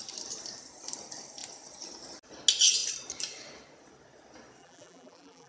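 Steel spoon scraping and clinking against a steel bowl as it scoops oily tempering of mustard and sesame seeds. There is a scrape at the start and another about two and a half seconds in, with light taps between.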